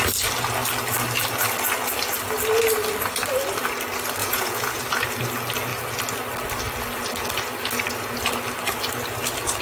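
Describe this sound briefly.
An egg frying in oil in a nonstick pan, giving a steady sizzle over the induction cooktop's low hum.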